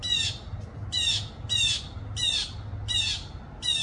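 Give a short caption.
Blue jay giving its harsh "jay" call over and over.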